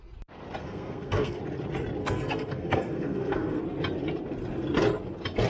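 Hand-operated rail draisine in motion: its lever-and-gear drive rattles steadily, with sharp irregular clicks and clanks. The sound starts abruptly about half a second in.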